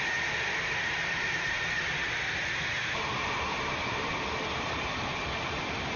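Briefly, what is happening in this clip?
An F-22 Raptor's twin F119 turbofan engines running at idle: a steady high whine over a deep rush.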